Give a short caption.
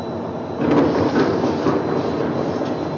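Steady boat-engine drone on the river.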